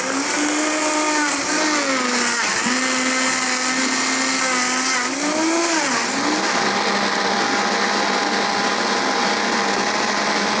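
Countertop blender pureeing food scraps with water, the tamper pushed down through the lid. The motor's pitch sags and recovers several times over the first half, with a few knocks, then runs steady until it stops near the end.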